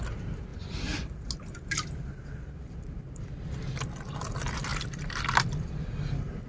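Water trickling and dripping into clear plastic trays around potted succulents, bottom-watering the dry pots, with a few soft clicks of pots and plastic being handled.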